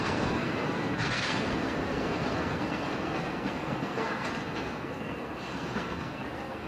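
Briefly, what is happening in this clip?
Tail end of a long double-stack intermodal freight train rolling past and away.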